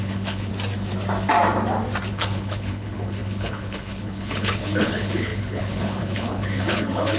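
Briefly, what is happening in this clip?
Gloved hands kneading a thick, oily çiğ köfte paste of bulgur, isot pepper and spices in a large metal bowl.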